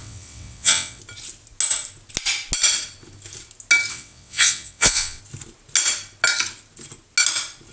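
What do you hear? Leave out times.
Metal teaspoon stirring diced raw potatoes in a glass bowl, clinking against the glass in repeated sharp taps, each with a short ring.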